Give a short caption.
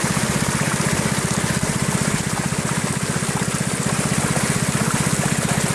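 Water rushing steadily down a high banker's sluice over its riffle mats, with the steady low drone of the engine-driven water pump feeding it running underneath.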